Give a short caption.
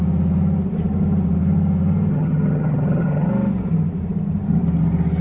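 Turbocharged Fox-body Ford Mustang's engine running, heard from inside the cabin while driving.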